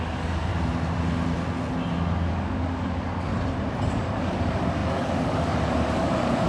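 Road traffic running steadily, with the low drone of a heavy vehicle engine, here a red articulated bus passing through a sunken roadway below.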